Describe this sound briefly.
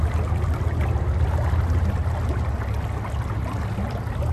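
Shallow stream running and trickling over rocks and gravel, a steady water sound with a constant low rumble beneath it.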